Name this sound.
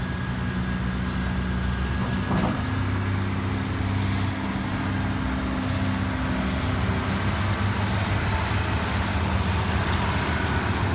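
diesel train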